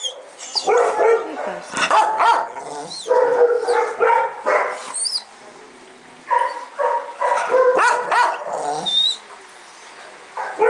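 Shelter dogs barking in repeated bursts of short barks, with brief pauses between the bursts.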